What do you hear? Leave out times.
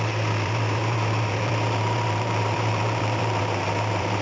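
Rebuilt Chevrolet 327 small-block V8 idling steadily.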